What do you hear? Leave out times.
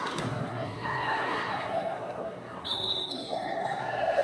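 Indoor volleyball rally in an echoing gym: the ball being hit and bouncing while players shout and call out.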